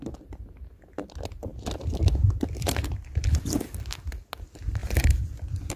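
Plastic bag of bait minnows crinkling and rustling as it is handled and lifted, with scattered crunches and knocks on the ice.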